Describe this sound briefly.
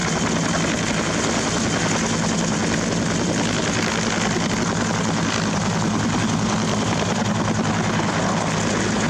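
Bell UH-1 (Huey)-type turbine helicopter with a two-bladed main rotor, running loud and steady close by with a constant low drone.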